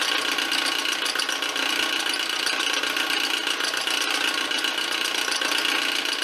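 Milling machine running steadily, its small ball end mill cutting a slot into a metal arbor shaft.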